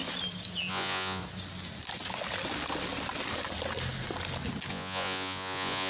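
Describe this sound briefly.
Hands crushing and crumbling dry, crunchy lumps.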